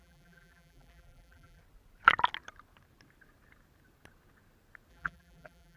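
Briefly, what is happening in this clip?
Water splashing and sharp knocks as a camera is dipped into a shallow pebbly stream.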